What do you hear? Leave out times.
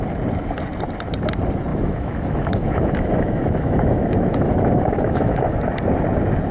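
Mountain bike descending a rough dirt and rock trail: a steady rush of wind on the action camera's microphone and tyre noise, with many scattered rattles and clicks from the bike jolting over the bumps.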